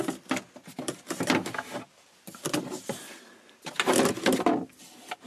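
Plastic battery-compartment cover being slid and set into its wooden opening. It makes a run of irregular scrapes and knocks, loudest about four seconds in.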